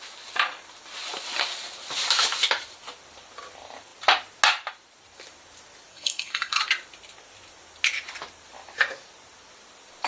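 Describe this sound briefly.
Ceramic bowls, dishes and cutlery clinking and knocking during food preparation.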